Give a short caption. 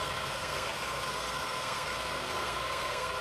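Hi-rail excavator with a saw-equipped tie-handling head running.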